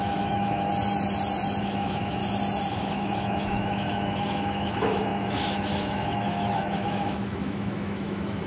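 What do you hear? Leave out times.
Robotic fiber laser welding a stainless steel workpiece turning in a rotary fixture.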